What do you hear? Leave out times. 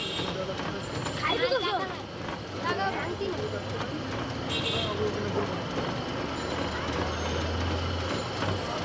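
Busy roadside street noise: passing traffic and people's voices.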